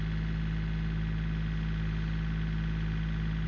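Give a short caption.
Yanmar compact diesel tractor engine running steadily at a constant speed.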